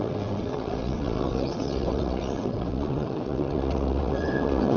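Split firewood blocks sliding and clattering out of a tipped hooklift container onto pavement, over the steady low running of the Scania R530 XT's V8 engine driving the tipping hydraulics. The clatter swells a little near the end.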